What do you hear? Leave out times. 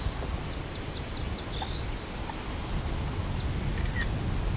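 Small birds chirping: a quick run of about six short high chirps.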